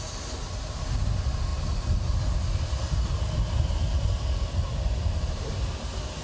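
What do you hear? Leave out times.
SNCF 141 R 840 Mikado steam locomotive venting steam from its cylinder drain cocks.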